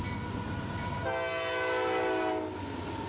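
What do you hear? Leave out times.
Freight train passing close by.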